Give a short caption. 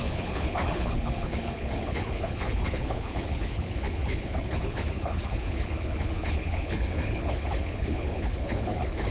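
Electric commuter train passing close at speed: a loud, steady rushing of wheels on rail, with the rapid clack of wheels running over rail joints.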